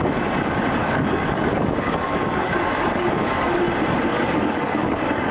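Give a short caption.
1950s-built ES401 catenary-maintenance railcar, heard right at its bogie while running: its wheels roll on the rails and its brake rigging and suspension rattle in a steady, loud running noise.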